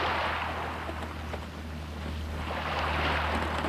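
Rushing water and waves, swelling twice for about a second each, over a steady low hum.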